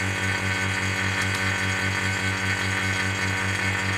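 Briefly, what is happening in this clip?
Equipment of a vacuum glow-discharge chamber running with a steady, loud electrical-mechanical hum: a strong low mains hum under a hissing buzz.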